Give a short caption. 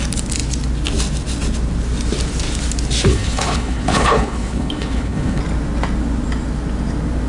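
Light clicks, scrapes and rustles of small plastic parts being handled, over a steady low hum.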